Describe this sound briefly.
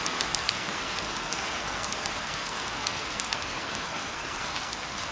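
Steady rain falling, a dense patter of small sharp drops, slowly fading out.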